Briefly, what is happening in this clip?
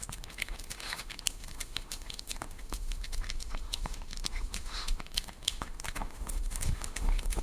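Pomeranian eating ground raw meat from a plate, picked up close by a microphone beside the plate: steady chewing and biting made of many quick, small clicks.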